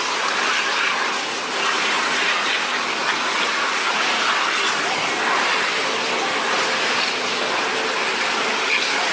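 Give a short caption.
Steady rushing of running water, with a faint machinery hum underneath, from the hoses and conveyor of a line cleaning gutted salmon.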